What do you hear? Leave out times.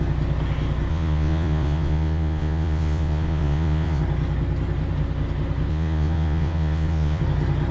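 Freightliner Classic XL semi truck's Detroit Diesel 12.7 engine running steadily at low speed during slow maneuvering.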